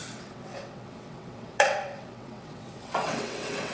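Kitchenware being handled on a granite countertop: a metal mixing bowl and a glass baking dish knocked and slid. There is a sharp knock with a brief ring about two seconds in, then a scraping clatter a little after three seconds.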